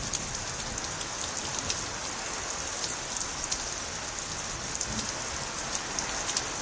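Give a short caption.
Steady rain pouring onto a surface, with water splashing from overflowing gutters and many individual drops ticking.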